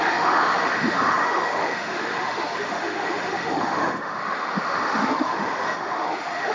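Jet engines of an easyJet Airbus A320-family airliner on final approach with gear down, heard from afar: a steady rushing hiss with a thin whine running through it, swelling slightly near the start.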